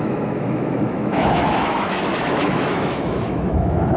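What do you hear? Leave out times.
Jet roar of a Panavia Tornado's twin RB199 turbofan engines as the aircraft flies past at low level.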